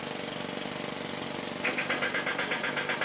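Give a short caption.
A rapid, even mechanical pulsing from a motor, such as an engine or a jackhammer, over a steady drone.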